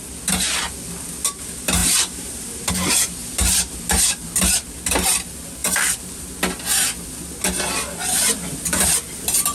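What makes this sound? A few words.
griddle spatula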